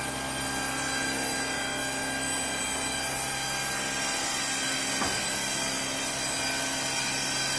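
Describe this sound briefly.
Sawmill saw and machinery running steadily and cutting wood, with a constant hum and many high ringing tones.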